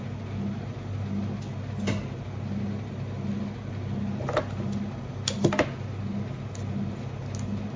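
A steady low electrical or mechanical hum with a regular pulse about twice a second, under a few light clicks from handling flower stems, the loudest a quick cluster about five and a half seconds in.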